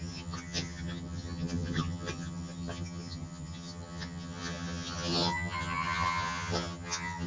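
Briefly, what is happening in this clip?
People eating noodles together: slurping, chewing, and forks and spoons clicking and scraping on a ceramic plate.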